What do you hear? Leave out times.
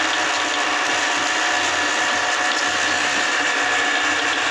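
Metal meat grinder running steadily as its auger crushes crunchy rice cake and pushes the crumbs out through the cutting plate.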